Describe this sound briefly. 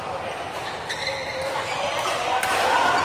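Badminton rally in a large indoor hall: sharp racket strikes on the shuttlecock come at irregular intervals, with voices of players and onlookers echoing around the court.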